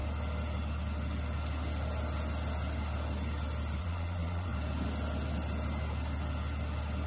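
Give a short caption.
Automatic gantry bus-washing machine running, its rotating brush working along the side of a coach, giving a steady low mechanical hum.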